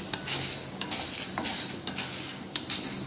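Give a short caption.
A metal spoon stirring and scraping urad dal and dried red chillies as they dry-roast in a pan with no oil, giving many quick irregular clinks of metal on the pan.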